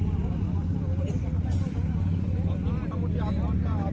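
Several people talking at once in the open, over a loud, steady low rumble.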